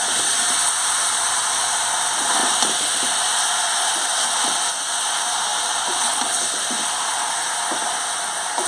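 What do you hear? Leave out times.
Chicken pieces with capsicum and onion sizzling steadily in a pan while being stirred with a wooden spatula, with irregular scrapes and knocks of the spatula through the sizzle.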